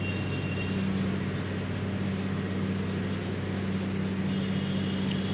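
A steady low hum with a faint hiss.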